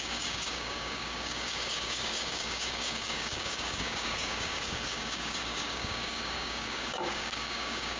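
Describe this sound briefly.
Fresh ginger grated on a metal rasp zester.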